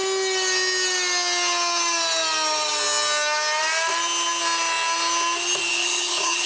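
Handheld rotary tool with a small abrasive disc grinding down a raised plastic tab on a stock air intake box: a steady high whine that dips a little in pitch in the middle and climbs again near the end.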